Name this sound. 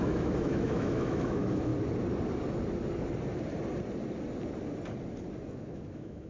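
engine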